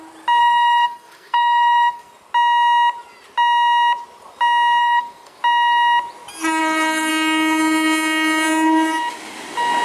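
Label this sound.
train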